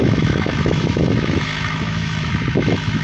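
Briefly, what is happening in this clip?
John Deere 5085M tractor's four-cylinder diesel engine running steadily under load while pulling a moldboard plough through the soil. Irregular low rumbling gusts of wind on the microphone run over the engine tone.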